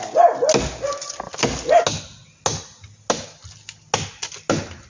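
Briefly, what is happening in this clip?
A bolo knife chopping into ficus wood and roots.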